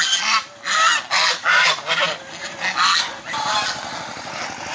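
A flock of domestic geese honking: a quick string of loud honks over the first three seconds or so, which then dies away into a steady background hiss.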